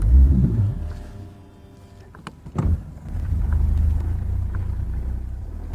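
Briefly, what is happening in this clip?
Bass boat's outboard motor running under way.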